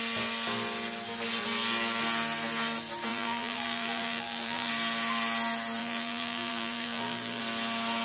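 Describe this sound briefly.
Handheld fiber laser cleaning head ablating rust from a steel plate: a steady hiss with a fine crackle as the beam sweeps the surface.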